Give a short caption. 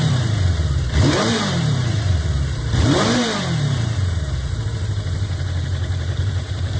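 Suzuki GSX750E's air-cooled inline-four running through its stock muffler.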